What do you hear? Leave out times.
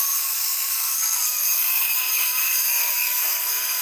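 Compact corded circular saw starting up and ripping a taper along a plywood board, its motor whine sagging in pitch as the blade bites. It breaks off briefly a couple of times before cutting on.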